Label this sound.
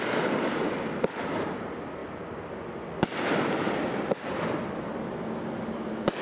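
fireworks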